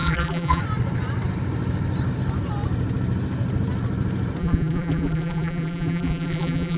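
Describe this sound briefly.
A small tour boat's engine running steadily under way, a loud even low hum, with people's voices faintly over it at times.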